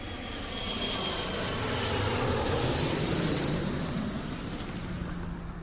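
Airplane engine noise: a steady rushing drone with a low rumble that swells to its loudest about halfway through and then eases a little.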